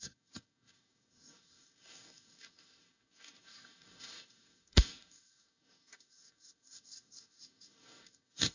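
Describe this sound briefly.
Dry dead branches cracking and snapping by hand, with rustling of twigs and crunching in snow between the snaps.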